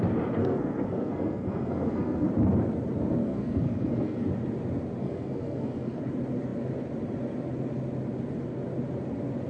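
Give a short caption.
Wind roaring and buffeting the microphone as a dust devil whirls past.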